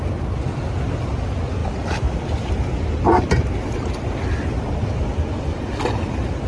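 Riverside ambience: a steady low rumble of moving river water and wind, with a few faint clicks and one louder short knock about three seconds in.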